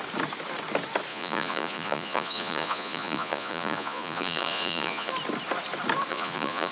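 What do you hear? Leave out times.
Water splashing and lapping around a kayak hull, with clicks and knocks of fishing gear as a hooked kokanee is reeled in and landed.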